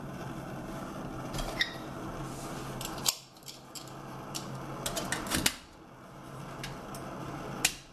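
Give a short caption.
Primus 71 white gas stove burning with a steady rushing sound while it is still burning off its preheat.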